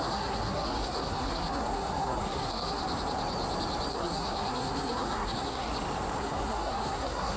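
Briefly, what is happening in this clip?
Birds calling.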